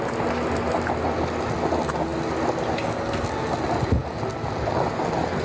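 Steady hiss and low hum of sweet-and-sour sauce simmering in a skillet on a gas burner, with light scrapes of a wooden spatula stirring it as it reduces.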